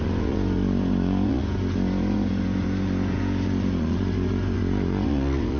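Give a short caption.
Honda CRF150R dirt bike's four-stroke single-cylinder engine running under way, its pitch rising and falling as the throttle is blipped, with a few quick revs up and back down.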